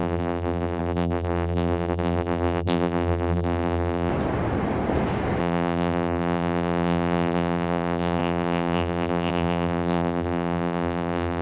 富山護漁區, Beinan Township - Tide
Tide, Birds singing, Sound of the waves, Traffic Sound
Zoom H2n MS +XY
Beinan Township, Taitung County, Taiwan